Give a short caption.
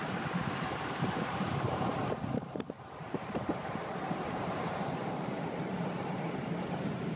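Steady road noise of a car driving on a highway, tyre and engine hum heard from inside the cabin.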